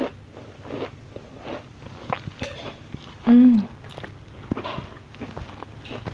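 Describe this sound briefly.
Close-miked chewing of a crunchy cookie, with many small crunches and mouth clicks.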